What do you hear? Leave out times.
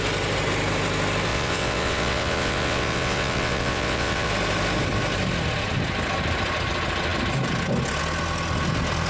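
John Deere 410C backhoe loader's 4.5-litre four-cylinder diesel engine running steadily, its note stepping up and down in pitch several times.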